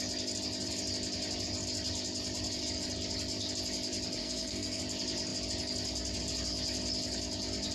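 Aquarium pump humming steadily, with an even hiss of air bubbling through the tank water.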